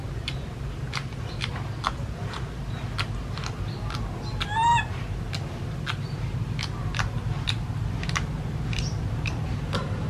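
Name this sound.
monkey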